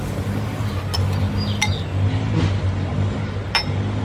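Metal spoon clinking against a ceramic bowl a few times as sugar is scraped out into a pot, over a steady low hum.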